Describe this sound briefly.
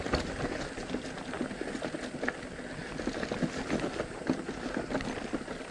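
Ibis Mojo HD3 mountain bike rolling fast downhill on a dirt and rock trail: tyres crunching over dirt, rocks and dry leaves.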